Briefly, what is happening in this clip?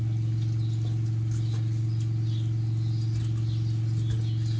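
Camper's electric water pump humming steadily while the kitchen tap runs, with faint splashing of water in the sink.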